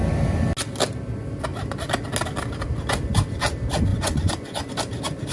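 Knife blade cutting meat from a hanging deer carcass in quick, irregular scraping strokes along the bone. Before the strokes, a steady low rumble cuts off abruptly about half a second in.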